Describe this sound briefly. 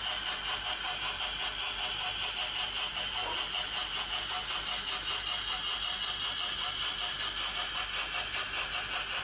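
H0-scale Märklin model freight train running past, its wheels clattering along the metal track in a fast, even rhythm.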